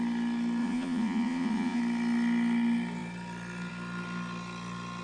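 Vacuum pump of a Neutec J-2R casting machine running with a steady hum of several tones. About three seconds in, its pitch drops and it gets quieter.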